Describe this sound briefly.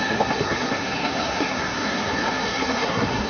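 Container wagons of a Class 66-hauled intermodal freight train passing at speed, a steady loud run of wheel-on-rail noise.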